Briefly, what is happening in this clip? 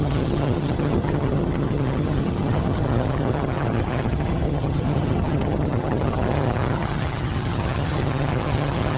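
Motorcycle engine running steadily at cruising speed, with wind buffeting the microphone.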